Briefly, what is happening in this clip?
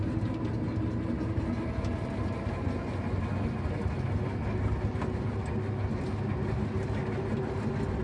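Engine of a moving road vehicle heard from inside while riding, running as a steady drone whose pitch creeps slightly upward.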